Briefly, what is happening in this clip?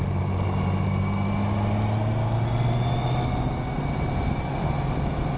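Motorcycle engine running on the move, its pitch climbing and dropping several times with throttle and gear changes, under heavy wind and road noise on the bike-mounted camera.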